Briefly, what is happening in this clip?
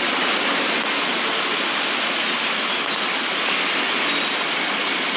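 Steady, even outdoor background hiss, with a few faint short ticks scattered through it.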